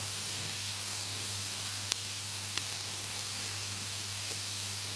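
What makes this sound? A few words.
microphone hiss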